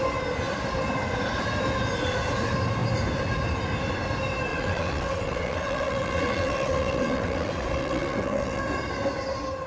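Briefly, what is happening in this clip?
CSX double-stack intermodal freight cars rolling past close by: a steady heavy rumble with a wavering high squeal from the wheels.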